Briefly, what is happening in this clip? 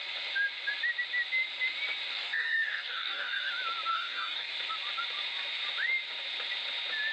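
A generic Chicago Electric rotary tool running steadily while boring a hole through a rubber stopper turning in a lathe, with a person whistling a wandering tune over it.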